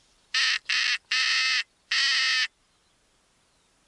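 Four loud, harsh crow caws in quick succession, the first two short and the last two longer.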